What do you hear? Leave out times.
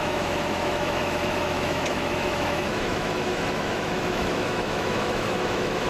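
A vehicle's engine and driving noise, loud and steady, with the engine note shifting a couple of times.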